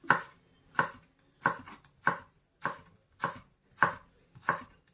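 Kitchen knife slicing cucumber on a wooden cutting board: about eight slow, evenly spaced cuts, each ending in a sharp tap of the blade on the board.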